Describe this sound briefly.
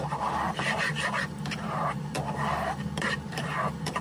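A spatula scraping around a wok as egg is stir-fried into small curds, with frequent sharp clicks of the spatula against the pan. A steady low hum runs underneath.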